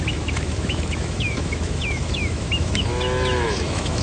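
Cow mooing once about three seconds in: a single short call that rises and then falls in pitch.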